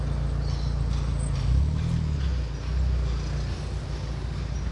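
Low, steady rumble of car traffic on a city street, swelling briefly about two seconds in and again around three seconds.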